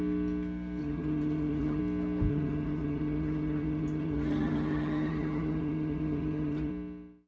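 Steady electrical mains hum from an amplified electric guitar rig, a low buzz with many overtones, which cuts off suddenly near the end.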